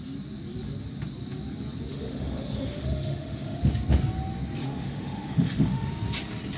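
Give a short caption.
Electric tram's traction motor whining, rising steadily in pitch as the tram accelerates. Its wheels knock several times over rail joints and points.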